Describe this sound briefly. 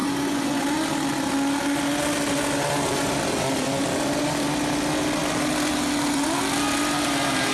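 Pro Street drag motorcycles, one a Suzuki Hayabusa, held at steady high revs on the starting line.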